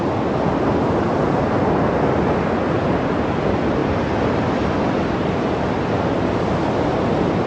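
Steady rushing ambience of sea surf and wind, unbroken and even throughout.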